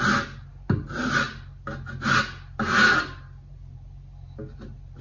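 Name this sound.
trowel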